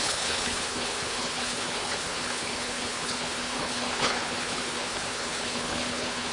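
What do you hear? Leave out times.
A metal spatula stirs ground spices into a simmering oily gravy in a steel karai, scraping the pan.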